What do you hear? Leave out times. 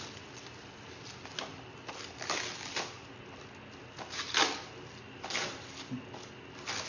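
Packaging wrapping rustling and crinkling in short irregular bursts as a wrapped parcel is handled and opened.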